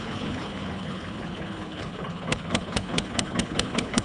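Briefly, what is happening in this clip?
Armstrong Siddeley diesel engine of a generator set running just after starting, with rapid, evenly spaced exhaust beats.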